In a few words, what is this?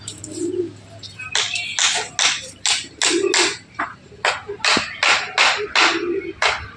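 taps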